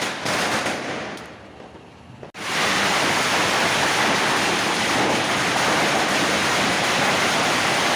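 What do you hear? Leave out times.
An Indigo 10,000-wala firecracker garland going off.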